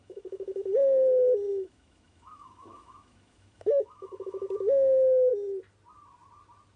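Barbary dove (puter) of a long-voiced 'pelung' type cooing twice. Each call is a short sharp note, then a rolling coo that speeds up into a long held note and drops off at the end. A quieter, higher trilling call sounds in the gaps between.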